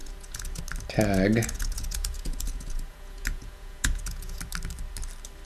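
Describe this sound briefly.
Typing on a computer keyboard: a run of irregular keystroke clicks as a long command is entered.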